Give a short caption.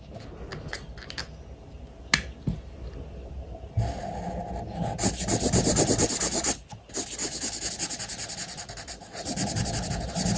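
Felt-tip marker scratching across paper in rapid back-and-forth colouring strokes.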